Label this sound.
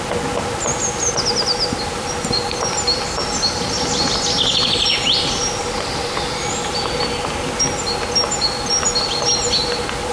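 songbird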